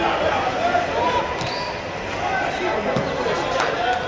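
Men's voices calling and shouting across an open football pitch, with a few sharp thuds of the ball being kicked.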